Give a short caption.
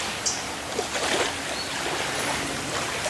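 Small lake waves lapping quietly against the shore, a soft splashing and trickling, with a few short high chirps now and then.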